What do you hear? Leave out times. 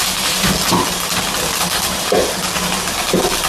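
Rice vermicelli (bee hoon) sizzling as it is stir-fried in a non-stick wok, with a wooden spatula scraping and knocking against the pan.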